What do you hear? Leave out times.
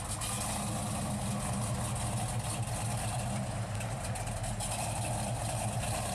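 Dodge Challenger R/T's V8 idling steadily through its dual exhaust.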